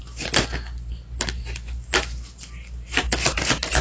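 Tarot cards being handled: a few scattered snaps and flicks, then from about three seconds in a quick run of rapid clicks as the deck is shuffled.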